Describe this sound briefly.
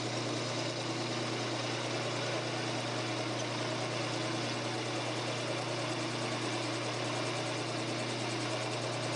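Wood lathe running with a steady hum while a hand-held turning tool cuts into the spinning wooden workpiece, the shaving noise riding over the motor.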